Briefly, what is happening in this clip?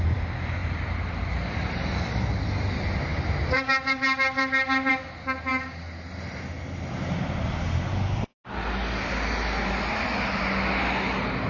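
Articulated lorries driving past, engines running with tyre and road noise.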